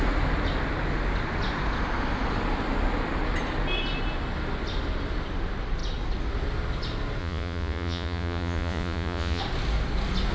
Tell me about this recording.
Small street, Bird sounds, Traffic Sound